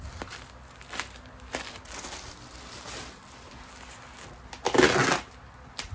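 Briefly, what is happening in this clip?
Plastic parcel wrapping being handled and unwrapped: crinkling and rustling.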